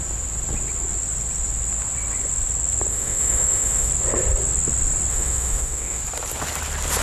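Steady high-pitched chirring of insects such as crickets. Near the end, footsteps rustle and crunch through dense grass and brush.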